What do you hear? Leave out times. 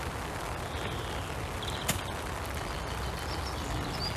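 Golf club striking the ball on a short chip shot.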